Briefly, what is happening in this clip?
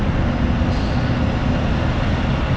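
Tour coach bus engine running as the bus pulls in.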